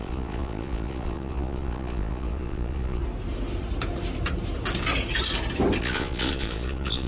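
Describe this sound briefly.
Coins clinking and the dial clicking on a coin-operated toothbrush vending machine.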